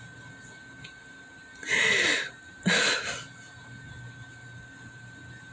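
A woman's breathy laugh through the nose: two short bursts of breath about a second apart, the second starting sharply.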